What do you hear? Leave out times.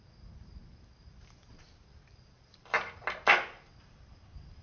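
Small rusty metal lighter parts being handled and set down on a wooden table.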